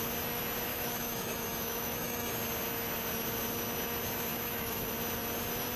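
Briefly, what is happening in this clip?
Electric motor and propeller of a C1 Chaser FPV flying wing, heard from the onboard camera and droning at a steady pitch with a high whine above it and a hiss of air.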